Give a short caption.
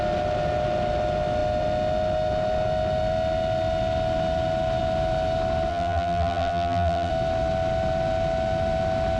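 Roma F4 LR FPV quadcopter's motors and propellers whining steadily in flight as two close pitches.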